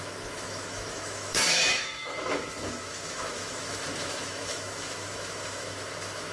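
A metal kitchen utensil or pot strikes hard once, a loud clang that rings and dies away within about half a second, followed by a smaller clatter.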